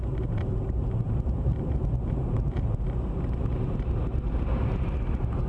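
Steady road and engine noise of a moving car heard from inside the cabin by a dashcam, a low rumble with faint wind noise.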